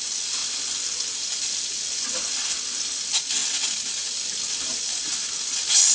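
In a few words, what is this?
faucet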